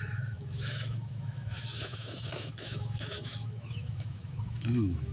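Eating sounds: a man chewing and smacking on roasted chicken with sambal, with small wet clicks and a couple of breathy hisses, and a short falling hum of enjoyment about five seconds in.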